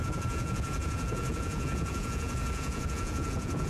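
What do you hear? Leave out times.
Vintage Bell 47 helicopter in cruise flight, heard from inside its cockpit: the piston engine and rotor running steadily, with a thin, steady high whine above them.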